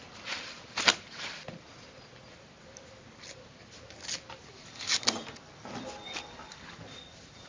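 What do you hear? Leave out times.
Potato leaves being plucked from their stems by hand: scattered crisp snaps and rustles of leaves and stalks.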